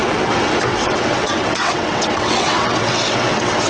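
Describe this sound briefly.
A spoon stirring meat sauce in a pan on the stove, with scattered sharp clinks of the utensil against the pan and a few short scraping swishes.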